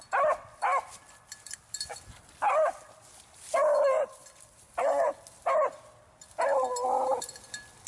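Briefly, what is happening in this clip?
A beagle baying over and over, as a hound gives tongue when it is trailing a rabbit. It gives about fourteen short barks.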